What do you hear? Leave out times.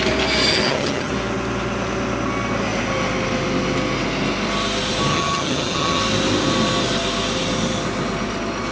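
Loader's diesel engine running steadily as the machine moves and works, with a whining tone that wavers in pitch.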